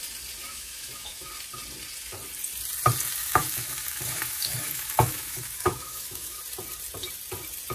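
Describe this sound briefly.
Cauliflower rice and mushrooms sizzling in a frying pan while a utensil stirs and scrapes through them, knocking on the pan now and then.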